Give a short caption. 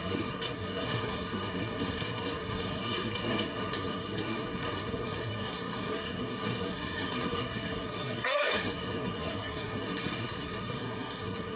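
Steady engine and road rumble heard from inside the cabin of an APSRTC Pallevelugu bus under way on a highway.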